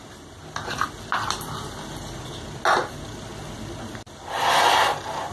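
A spoon clicking and tapping against a bowl and plate while tuna filling is scooped and spread onto halved bread rolls, with a few light clicks and one sharper one about two and a half seconds in. A soft rustle lasts about a second near the end.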